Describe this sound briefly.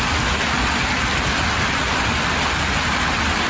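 Steady rain falling on a garden's plants and wet, puddled ground: an even patter that does not let up.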